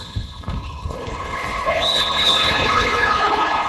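Handball game in a sports hall: the ball thumps on the floor a few times early on, then voices rise in shouting about halfway through, with a shrill high tone over them, before fading.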